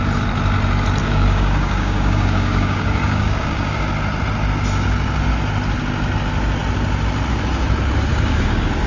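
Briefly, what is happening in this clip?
Heavy diesel engine of earthmoving machinery running steadily.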